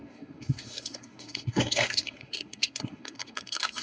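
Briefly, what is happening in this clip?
Foil trading-card packs crinkling and rustling as they are handled.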